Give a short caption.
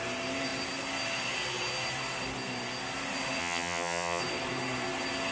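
Hoover React Powered Reach upright vacuum cleaner running steadily while pushed back and forth over carpet. A high motor whine and airflow hiss sit over a lower hum that wavers slightly with each stroke.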